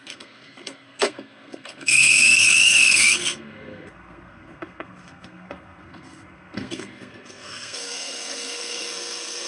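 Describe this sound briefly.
A small portable printer running as it feeds a sheet.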